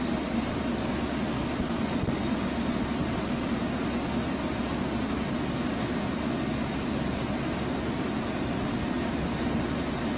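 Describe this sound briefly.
Steady drone of the HC-130 tanker's four turboprop engines and rushing air, heard from aboard the aircraft.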